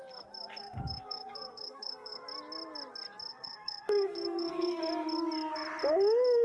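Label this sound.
howling dogs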